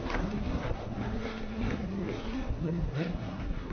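Watercraft engines running, their pitch rising and falling as the throttle is worked, over steady wind noise on the microphone.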